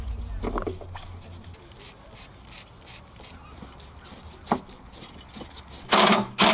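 A small metal tool scraping and ticking against the rusty fuel filler neck behind the fuel door: a run of light scrapes and clicks. Near the end come two louder noisy bursts.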